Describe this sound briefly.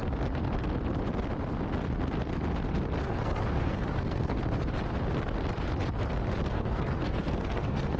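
Steady wind rush over the microphone while a Royal Enfield Meteor 350 motorcycle cruises at road speed, with the single-cylinder engine and tyre noise running underneath.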